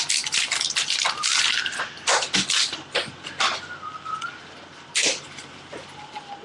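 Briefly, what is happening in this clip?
Trading cards being flipped through by hand and set down onto stacks on a glass tabletop.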